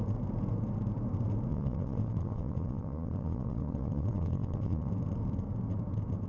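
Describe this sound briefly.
Steady low rumble of wind and road noise on the microphone of a camera moving through city traffic.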